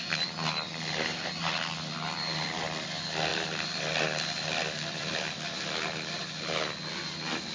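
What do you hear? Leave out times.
Radio-controlled helicopter flying, a steady high whine over the buzz of its rotor, with the pitch wavering as it manoeuvres. A few sharp cracks cut in.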